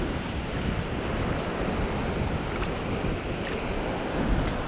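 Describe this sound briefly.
Ocean waves breaking and washing up the shore, with wind on the microphone.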